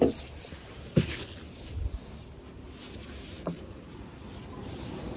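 Handling clicks and knocks from a hotel room window being opened: two sharp clicks near the start and about a second in, then a couple of softer knocks, over a low steady background that grows a little louder near the end.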